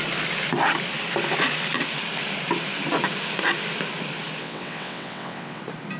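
A spoon stirring a garlic, onion, tomato and cilantro mixture in a frying pan, scraping and knocking against the pan several times over a steady frying sizzle. The sizzle fades toward the end.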